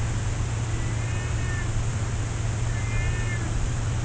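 Steady low hum with two faint, short animal-like cries that rise and fall in pitch, one about a second in and another about three seconds in.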